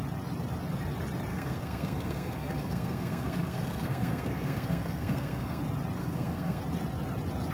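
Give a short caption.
Passenger train running, heard from inside the carriage as a steady low rumble.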